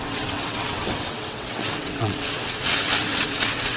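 Aluminium foil crinkling and rustling as hands press and fold it around a piece of meat, with louder crackles near the end.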